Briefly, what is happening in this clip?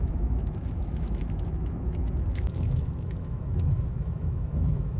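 Car cabin noise while driving: a loud, steady low road rumble.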